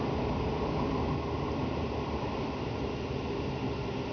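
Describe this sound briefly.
Tokyu 8500 series electric train running at speed: a steady, loud rumble of wheels and running gear.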